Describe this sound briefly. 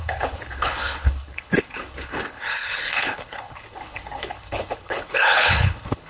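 Screwdriver turning the brass terminal screws of an electrical receptacle: small scattered metal clicks and scrapes as the screws are tightened and the wires handled.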